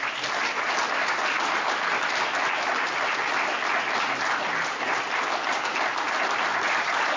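Audience applauding steadily, a dense, even patter of many hands clapping.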